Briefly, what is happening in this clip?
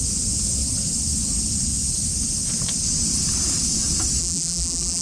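Steady high-pitched outdoor hiss over a low, unsteady rumble of wind on the microphone.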